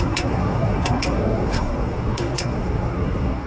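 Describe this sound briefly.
A lighter being flicked again and again without catching.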